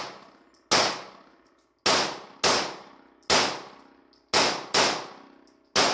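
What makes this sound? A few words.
pistol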